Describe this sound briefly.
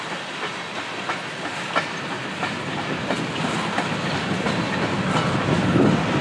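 Empty covered grain hopper cars rolling past on the rails, their wheels running over the track in a continuous clatter that builds slowly louder, with a few brief louder surges.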